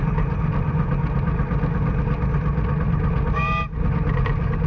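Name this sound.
steam tractor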